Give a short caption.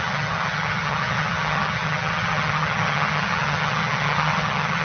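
New Holland CX combine harvester with a Geringhoff corn header running steadily while harvesting maize.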